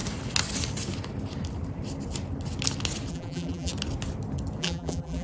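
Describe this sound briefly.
Square of origami paper being folded and creased by hand: irregular soft rustles and small sharp crackles as the edges are folded in and pressed flat with the fingers.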